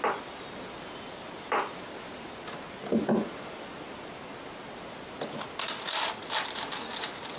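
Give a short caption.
V-Cube 7 (7x7x7 puzzle cube) being turned by hand: its plastic layers click and clack as they turn.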